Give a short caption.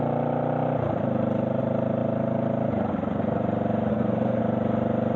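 Honda Rebel 500's parallel-twin engine pulling through the gears.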